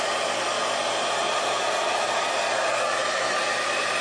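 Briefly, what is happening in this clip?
Handheld hair dryer running steadily on one setting, blowing a puddle of fluid acrylic paint outward into a bloom.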